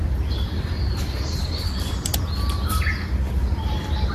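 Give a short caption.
Birds chirping and calling in short, high notes, several overlapping.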